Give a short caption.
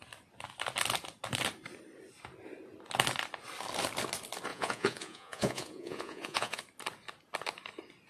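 Plastic sachets crinkling as they are handled, in faint, scattered rustles and small clicks.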